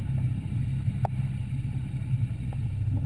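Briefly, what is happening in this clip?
Underwater scooter's motor running steadily underwater.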